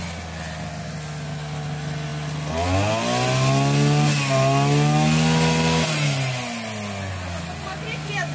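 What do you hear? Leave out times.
Petrol string trimmer (brush cutter) with a small two-stroke engine, revving up and falling back again and again as the throttle is squeezed and released while cutting grass.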